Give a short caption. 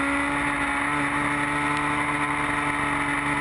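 Formula BMW single-seater's 1.2-litre four-cylinder engine, recorded on board, running hard on track. The engine note climbs and drops several times as the car accelerates and changes gear.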